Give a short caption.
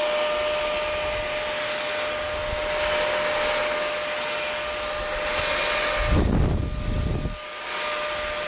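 Hair dryer running steadily: a constant rush of air with a steady motor whine.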